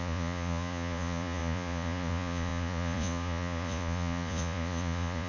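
A steady low hum from a running appliance motor, with a few faint light clicks in the second half as the metal lure mold is handled and fitted back together.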